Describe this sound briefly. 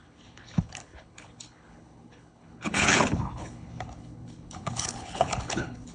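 Dog crunching kibble off the floor in irregular bursts.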